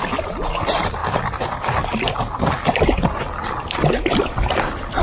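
Water splashing and lapping close by, in many irregular small splashes and clicks.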